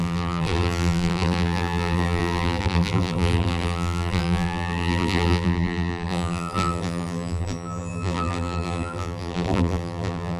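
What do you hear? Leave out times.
Compressed-natural-gas Peterbilt 320 refuse truck working its Amrep HX-450 automated side-loader arm: the engine revs up and drops back again and again as the hydraulic arm lifts, dumps and lowers carts, with a hydraulic whine and sharp clunks of the carts and arm. Air-brake hisses come in now and then.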